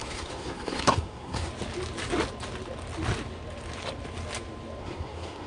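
Plastic packaging of a diamond painting kit crinkling and rustling as it is handled, with scattered light clicks and one sharper click about half a second in.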